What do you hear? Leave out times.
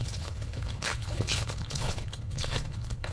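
Shiny foil wrapper of a trading-card pack crinkling and tearing as it is pulled open by hand, in several short, irregular crackles.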